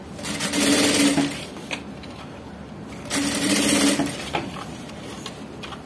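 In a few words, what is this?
sewing machine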